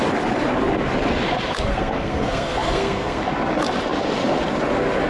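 Wind rushing over the microphone and skis hissing across snow during a downhill run, a steady noisy roar. Three short sharp clicks come about two seconds apart.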